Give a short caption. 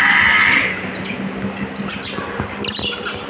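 Two long, drawn-out animal calls.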